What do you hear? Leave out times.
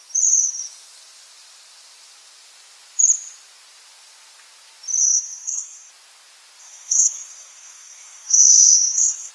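Bohemian waxwings calling: short, high, thin calls repeated at irregular intervals, some bunched and overlapping, over a faint steady hiss.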